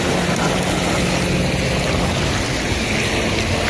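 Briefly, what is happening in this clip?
Wind on the microphone over lake water splashing and lapping as a standard poodle wades out through the shallows, with a low steady drone of a distant motorboat engine underneath.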